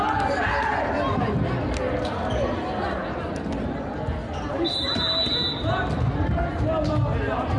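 Gym crowd chatter and players' voices, with one short referee's whistle blast about four and a half seconds in. Then a run of regular dull thumps, about three a second: a volleyball being bounced on the hardwood floor before the serve.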